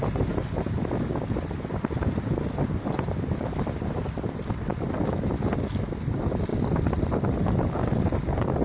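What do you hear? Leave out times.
Steady wind rush on the microphone of a camera carried on a moving bicycle, with rolling road noise from the ride and a faint, steady high whine underneath.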